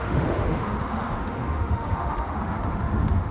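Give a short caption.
Steady wind buffeting a phone's microphone as it rides along on a moving bicycle.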